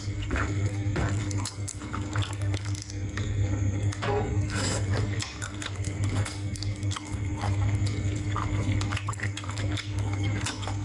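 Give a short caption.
Close-miked chewing and biting of shrimp: dense, irregular small crunches and clicks, over a steady low hum.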